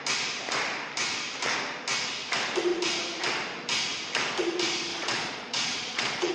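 A steady beat of sharp, echoing hits, about two a second, like rhythmic clapping or stamping in a large hall, with a short low tone three times along the way.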